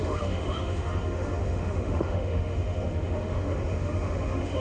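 Emergency vehicle siren in fast yelp mode in the background, about three rising-and-falling wails a second, fading after the first second and coming back near the end, over a low steady rumble of vehicle engines.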